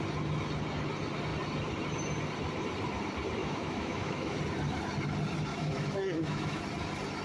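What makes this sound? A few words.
vehicle engine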